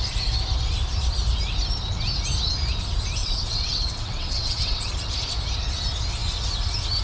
Am Sandhaus, Berlin-Buch, Deutschland - flock of birds
a flock of birds, most probably Eurasian siskin (Erlenzeisig, Spinus spinus), distant traffic noise from the nearby Autobahn
(Sony PCM D50, DPA4060)
Berlin, Germany, 30 March 2019